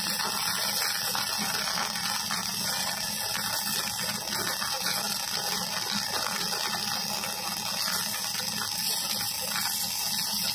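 Electric welding arc burning steadily on a pipe fitting: a continuous frying, crackling hiss.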